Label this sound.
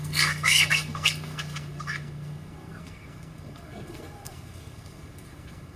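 animal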